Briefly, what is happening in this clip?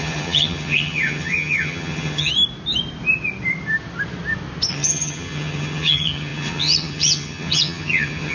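Caged male green leafbird (cucak ijo) singing: fast runs of sharp chirps and quick falling whistles, in phrases broken by short pauses, over a low steady hum.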